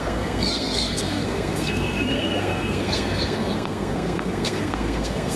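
Hard-court doubles tennis rally played back from a television, over a steady hiss: short high-pitched squeaks of players' shoes on the court, one held longer, and a few sharp ball strikes.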